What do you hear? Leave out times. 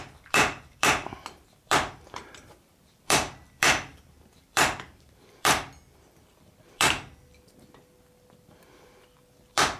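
Blacksmith's hand hammer striking a red-hot wrought iron hammer head held in tongs on the anvil.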